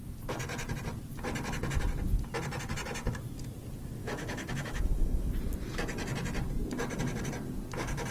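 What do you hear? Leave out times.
A coin scraping the scratch-off coating from a paper lottery ticket, in a run of short strokes with brief pauses between them.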